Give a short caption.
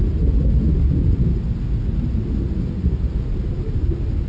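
Low, rolling rumble, the tail of a rocket's reentry sonic boom, slowly fading away.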